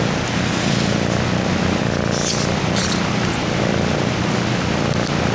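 Orange tabby kitten purring steadily, close up, with a few faint rustles about halfway through and again near the end.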